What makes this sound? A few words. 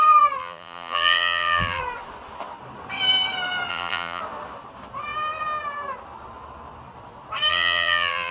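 cat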